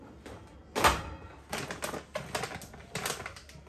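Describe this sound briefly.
Hard plastic food storage containers being set down and shifted in the wire baskets of a pull-out pantry unit: a run of irregular clicks and knocks.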